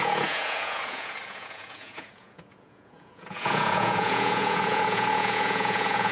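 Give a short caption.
Electric power saw cutting into a wooden board in two runs.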